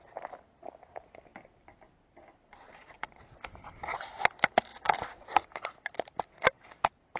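Close handling noises: soft scrapes and rustles, then a rapid, irregular run of sharp clicks and taps about halfway through, followed by a softer scrape near the end.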